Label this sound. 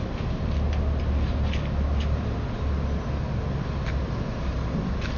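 lighter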